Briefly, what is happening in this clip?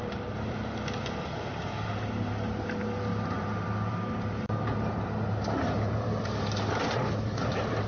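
Hydraulic excavator's diesel engine running steadily under working load, with a handful of sharp knocks from the machine at work.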